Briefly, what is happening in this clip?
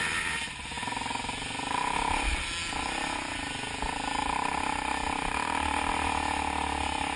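Dirt bike engine running close to the microphone, its pitch rising and falling repeatedly as the rider accelerates and backs off along a rough trail.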